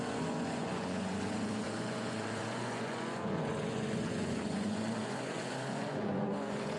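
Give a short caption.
Several demolition derby car engines running hard and revving, their pitches rising and falling over one another.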